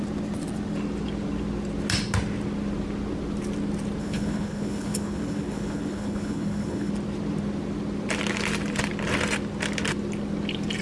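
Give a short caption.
Kitchen prep over a steady low hum.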